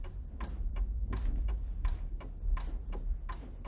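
Rhythmic hand-clapping in a steady pattern: a louder clap about every two-thirds of a second with lighter claps between, over a low rumble.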